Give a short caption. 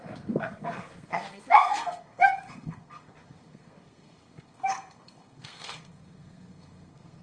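Dog barking.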